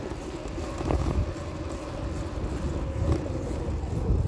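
Riding noise on a bicycle heard through a handlebar-mounted phone: wind buffeting the microphone over a low tyre rumble on pavement. There are a couple of brief knocks, about a second in and again past three seconds.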